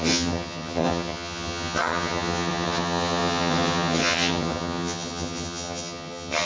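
Metal slotted skimmer clinking and scraping against a large steel pot as boiled spleen is lifted out and pressed into a bread roll: several sharp clinks at uneven intervals.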